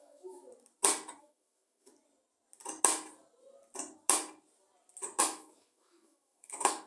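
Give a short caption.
Kitchen knife chopping okra pods, each cut ending in a sharp knock on the surface below.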